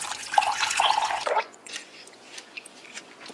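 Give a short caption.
A woman talking, with short clicks and scrapes from a spatula stirring flour and liquid into a batter in a glass bowl early on.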